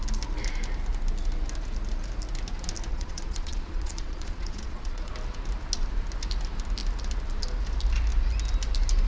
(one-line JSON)
{"title": "budapest, tomp utca, melting water drops from the house roof", "description": "morning time - ice and snow melting\nand dropping fromm the house roofs - some cars and passengers passing bye slowly\ninternational city scapes and social ambiences", "latitude": "47.48", "longitude": "19.07", "altitude": "108", "timezone": "Europe/Berlin"}